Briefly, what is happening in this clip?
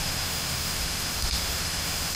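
Computer mouse button clicking a few times, each click a quick press-and-release tick, with the last clicks close together.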